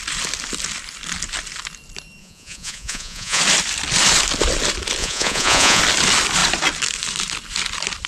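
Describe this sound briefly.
Dry fallen leaves crackling and rustling under gloved hands digging a mushroom out of the leaf litter.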